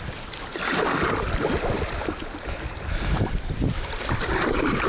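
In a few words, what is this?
water splashing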